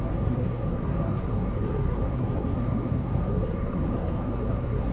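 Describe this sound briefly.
Diesel engine of a Nissan Diesel KL-JP252NAN city bus running steadily, heard from inside the cabin, with a low rumble and a steady whine.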